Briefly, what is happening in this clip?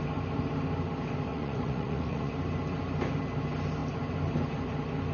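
Mercedes-Benz Citaro city bus heard from inside the passenger cabin.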